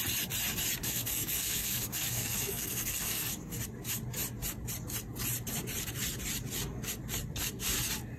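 A stick scraping and stirring thick paint mixed with crushed Orbeez gel beads on a plate. It is a steady scratchy rubbing at first, then from about three seconds in it breaks into short separate strokes about twice a second.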